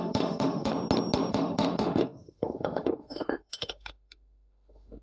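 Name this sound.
hammer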